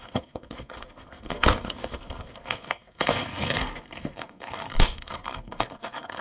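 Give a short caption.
A Funko Pop cardboard window box and its plastic packaging being opened and handled to take the figure out: scattered irregular clicks, scratches and rustles.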